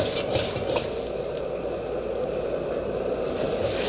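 Sliced onions sizzling in a carbon-steel wok over a running gas wok burner, which gives a steady rush under the frying. A metal ladle scrapes and tosses the onions in about the first second, then the sizzle settles to a steadier hiss.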